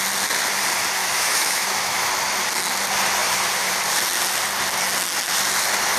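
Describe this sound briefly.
EGO Power+ cordless brush cutter running steadily as its trimmer head cuts through tall grass, a constant hiss with a faint motor whine. Road traffic runs underneath.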